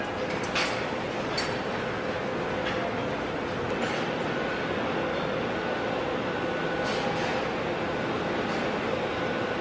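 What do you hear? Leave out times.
Car assembly plant floor din.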